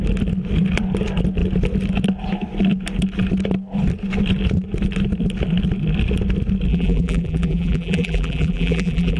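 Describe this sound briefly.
Mountain bike rolling over a leaf-covered dirt trail, heard through a bike-mounted action camera: a steady loud rumble and rush with frequent knocks and rattles as the bike jolts over bumps.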